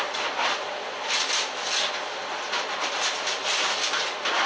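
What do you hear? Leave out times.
Peel-and-stick backsplash sheet being peeled from its paper backing and smoothed onto the wall, a continuous irregular crackling and rustling of adhesive vinyl and paper.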